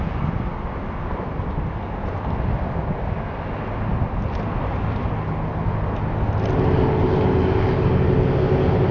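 Engines of a group of low-flying airplanes: a steady hum that comes in about two-thirds of the way through and grows louder as they approach.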